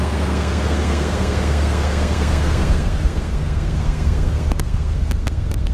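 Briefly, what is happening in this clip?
A large motor yacht's diesel engines being throttled up to get the boat on plane.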